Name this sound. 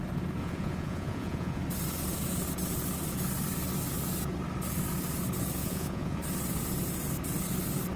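airbrush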